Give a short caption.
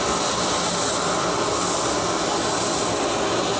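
Jet engines of a Boeing 737 airliner at taxi power as it rolls past: a steady jet hiss with a faint high whine.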